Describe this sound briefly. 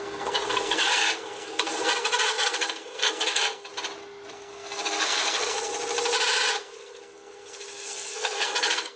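A turning tool cutting a spinning Alumilite cast-resin blank on a lathe: a rasping scrape in irregular bursts as the tool engages and lifts off.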